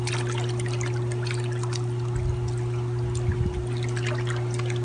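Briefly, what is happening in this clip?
Shallow river water trickling and lapping against the shoreline rocks over a steady low hum.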